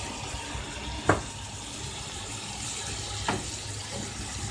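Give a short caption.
Grated zucchini and garlic softly sizzling and bubbling in oil and their own released juice in a frying pan. Three short knocks come as the mixture is stirred with a wooden spoon.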